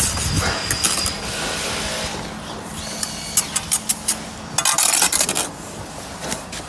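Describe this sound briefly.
Steel bricklaying trowel spreading and cutting a mortar bed along a course of bricks: scattered scrapes and clinks of the blade on mortar and brick.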